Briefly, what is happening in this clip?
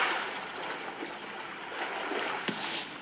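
Water splashing and sloshing as crocodiles swim and thrash in shallow water.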